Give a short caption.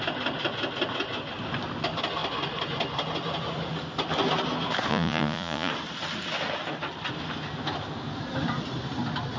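Heavy diesel excavator engine running under load while a SANY SY225 excavator digs broken quarry rock, with rock grinding and clattering.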